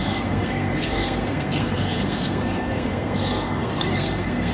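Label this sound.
bird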